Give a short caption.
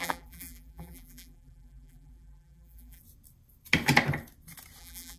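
Paper and cardstock being handled and rustled.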